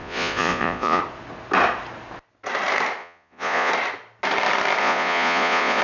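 Hard plastic clicks as the motor unit of an electric mini chopper is fitted onto its bowl, then two short pulses and a steady run as its blade chops lingonberries into a purée.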